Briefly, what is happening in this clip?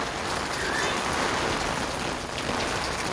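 Heavy rain falling on a flat concrete rooftop and its puddles: a steady, dense hiss of downpour.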